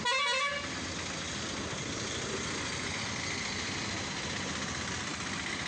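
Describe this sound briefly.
Busy road traffic.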